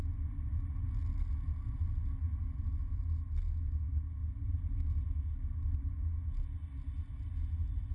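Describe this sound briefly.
Car engine and tyre noise heard inside the cabin of a MINI hatchback on the move.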